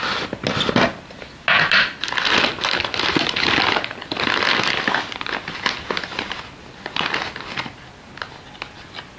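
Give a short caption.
Tub of bleach powder being opened.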